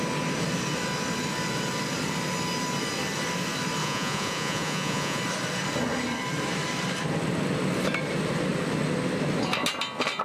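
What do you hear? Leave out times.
Sawmill line running and sawing logs into boards: saw units and conveyors making a steady, loud mechanical din. The sound changes abruptly several times.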